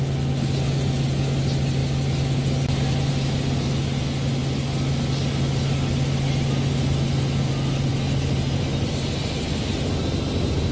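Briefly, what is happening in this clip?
Helicopter in level flight, heard from inside the cabin: a loud, steady drone of engine and rotor with a strong, constant low hum.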